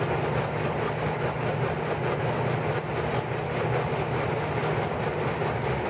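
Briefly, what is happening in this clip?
Farm machinery running steadily and loudly: a low mechanical hum with a rapid, even clatter over it.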